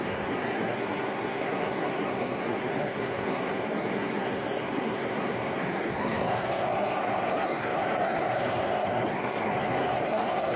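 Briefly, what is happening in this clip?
Bissell ProHeat 2X Revolution Pet Pro upright carpet cleaner running on carpet: a steady motor drone with a high whine.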